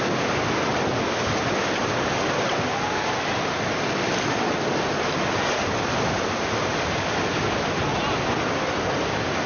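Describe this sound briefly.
Steady, even rush of waves and wind at an ocean inlet, with wind on the microphone.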